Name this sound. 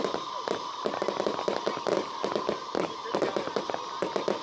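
fireworks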